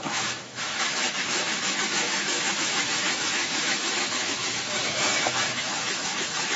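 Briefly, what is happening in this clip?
Dry document cleaning pad rubbed in small circles over a paper book cover: a faint, quick, rhythmic scrubbing, pausing briefly a few times, as it lifts surface dirt off the paper.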